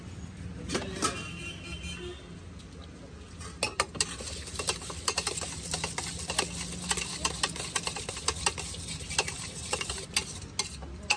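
Steel spoon clinking and scraping quickly against a steel bowl while a snack mixture is stirred, with a few louder knocks near the end, over a steady background rumble of traffic.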